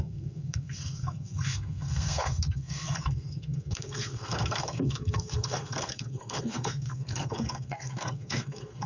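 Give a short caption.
Close handling noise as a caught fish and a handline are worked by hand near the microphone.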